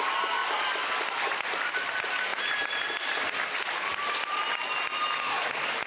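Theatre audience applauding steadily, with some cheering voices over the clapping.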